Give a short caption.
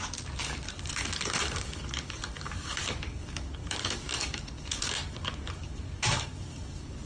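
Rustling and light plastic clicks of makeup packaging being handled, with one sharper click late on.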